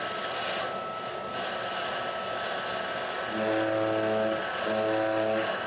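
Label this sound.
lathe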